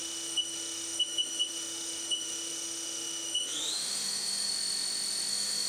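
The brand-new spindle of a 1999 Haas VF-0E vertical machining center runs with a steady high whine at 4,000 RPM. About three and a half seconds in, its pitch rises quickly and settles higher as the spindle speeds up to 6,000 RPM. A few light clicks come in the first half.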